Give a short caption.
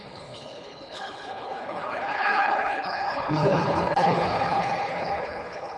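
Indoor basketball game sounds: a ball being dribbled on a wooden gym floor, with players' voices calling out in the large hall.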